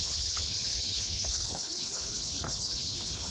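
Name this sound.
insects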